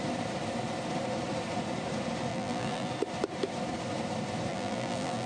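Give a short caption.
Steady mechanical hum, like a small motor or fan running.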